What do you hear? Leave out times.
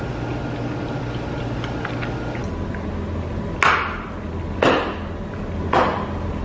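A slow clap.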